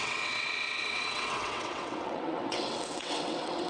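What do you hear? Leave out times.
Bench disc sander running while a steel piece is pressed against its abrasive disc, its pitch shifting as the work is loaded on and eased off.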